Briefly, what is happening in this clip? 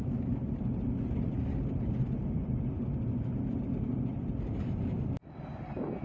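Car driving on an unsealed red dirt road, heard from inside the cabin as a steady low rumble of tyres and engine.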